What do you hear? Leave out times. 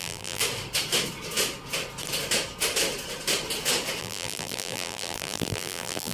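Irregular light clicks and knocks of audio cables and jack plugs being handled and plugged in.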